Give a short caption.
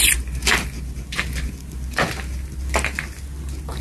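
Footsteps of a person walking, irregularly spaced.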